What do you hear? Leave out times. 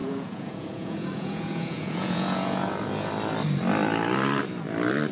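Engines of off-road vehicles, ATVs, a dune buggy and lifted trucks, running and revving as they pass close by.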